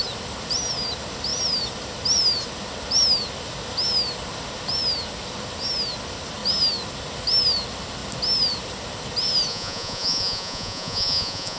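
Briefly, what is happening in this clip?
Juvenile black-headed gull begging for food.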